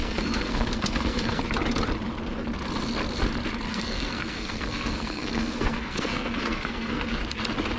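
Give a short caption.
Diamondback Recoil mountain bike being ridden on a dirt trail: a steady rumble of wind on the camera microphone mixed with tyre noise, with scattered clicks and rattles from the bike.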